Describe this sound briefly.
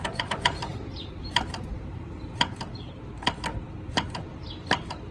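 Manual chain-oiler pump on a Poulan 245A chainsaw being worked by hand.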